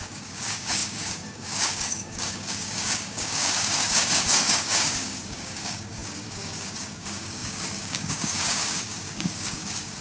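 Rustling and scuffling of a cat playing with a feather cat-teaser wand, its paws scrambling and pouncing on a floor mat, coming in several spells and loudest about three and a half to four and a half seconds in.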